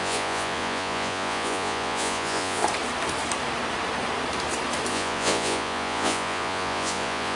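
Pocketknife blade cutting and scraping through packing tape on a cardboard box: a few short clicks and scratches, the clearest about three, five and a half and six seconds in, over a steady background hiss.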